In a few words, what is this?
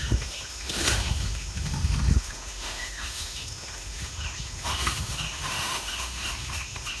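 birds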